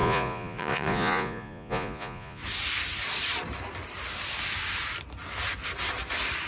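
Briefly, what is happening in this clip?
A paper towel rubbing and wiping across a greasy stainless steel griddle plate.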